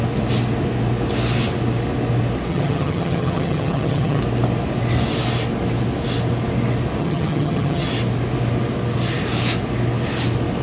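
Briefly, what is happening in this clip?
A steady low machine hum from tailoring pressing equipment, with short hissing and rustling sounds now and then as cloth is pressed and smoothed.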